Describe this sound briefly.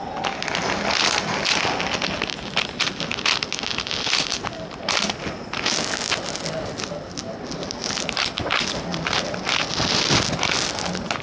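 Plastic Rubik's cube layers being twisted, an irregular run of sharp clicks and clacks with quick flurries of turns, as the scrambled cube is being solved.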